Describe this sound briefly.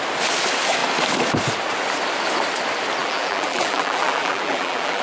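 Backpacks and camping gear being handled and lifted out of a car's cargo area: rustling of pack fabric and a few knocks.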